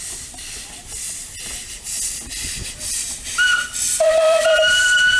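Small 60 cm narrow-gauge steam locomotives passing, with rhythmic steam exhaust chuffs and hiss. About three and a half seconds in, a steam whistle starts with a high note, and half a second later a lower, louder note joins it and holds, the loudest sound here.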